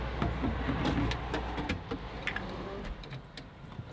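Empty plastic water bottles and a jug clunking and clicking as they are handled, with a few sharp knocks. Under them runs the low steady hum of a car engine, which fades about two and a half seconds in.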